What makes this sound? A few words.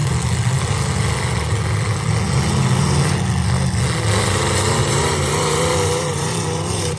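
car engine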